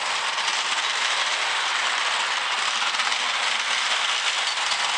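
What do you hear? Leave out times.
Lionel O gauge model freight train, led by a General-type steam locomotive, rolling along plastic-roadbed track: a steady rolling rumble of the cars' wheels on the metal rails.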